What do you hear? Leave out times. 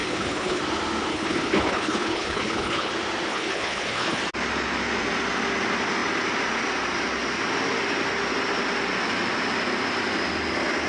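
Steady noise of car traffic and idling engines.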